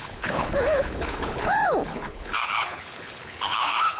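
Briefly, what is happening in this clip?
A run of different animal calls, one after another: a few short rising calls.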